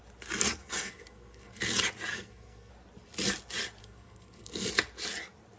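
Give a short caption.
Knife slicing through a green bell pepper on a cutting board.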